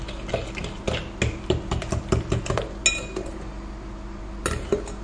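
Metal spiral whisk beating egg, sugar and oil batter in a glass bowl, clicking against the glass about four times a second. About three seconds in comes one ringing clink, and the strokes then slow and thin out.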